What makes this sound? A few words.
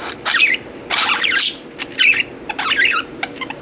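budgie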